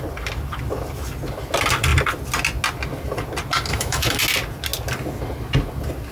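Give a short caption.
Plastic LEGO bricks clicking and knocking as they are handled and pressed together by hand: irregular small clicks with pauses, and a handful of louder snaps.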